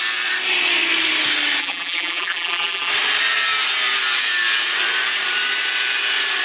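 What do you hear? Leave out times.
Angle grinder with a cutting disc cutting a patch blank from sheet steel.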